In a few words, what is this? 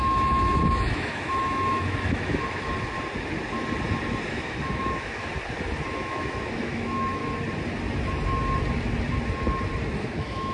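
reversing alarm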